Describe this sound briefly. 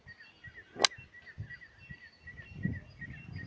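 Small birds chirping over uneven low rumbling on the microphone.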